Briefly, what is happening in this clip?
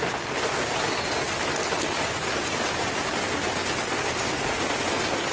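Steady rain falling on plastic greenhouse panels, an even hiss.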